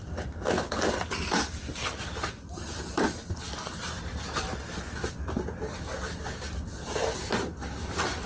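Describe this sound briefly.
A cardboard shipping box being opened by hand and its packing handled: rustling and scraping of cardboard and plastic air-pillow packing, with several sharp knocks.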